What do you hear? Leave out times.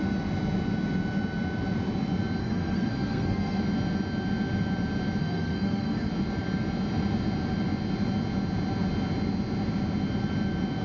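Cabin noise inside a Boeing 767-300 airliner on descent: a steady rush of airflow and jet-engine noise, heard from a forward seat. Faint, steady whining tones sit above the rush.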